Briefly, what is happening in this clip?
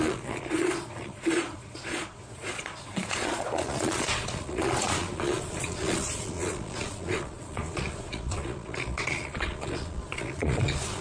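A person chewing a crunchy Ringo salted-caramel sandwich biscuit, close to the microphone: faint steady chewing with bursts of crisp crunching now and then.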